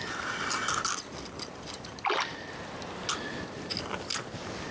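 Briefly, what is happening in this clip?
Close handling noise: rustling, scraping and crunching as gloved hands and a winter jacket move while working with a fishing line and jig.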